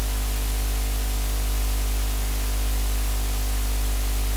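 Steady electrical hum with a low drone and stacked overtones under an even hiss, unchanging throughout.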